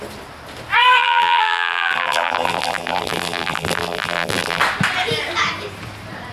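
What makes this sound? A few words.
human voice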